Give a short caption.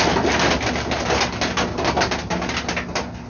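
Birds moving about: scattered clicks and scratches.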